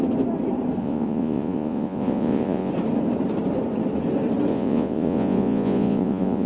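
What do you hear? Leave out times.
Steady running noise inside a moving coach bus, with faint scattered clicks and rattles.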